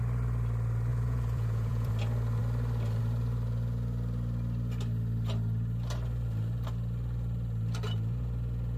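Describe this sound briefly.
JCB 8018 mini excavator's diesel engine running steadily as the machine tracks across the gravel, with occasional sharp clanks.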